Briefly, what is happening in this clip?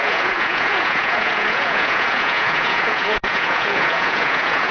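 Studio audience applauding and laughing, steady throughout.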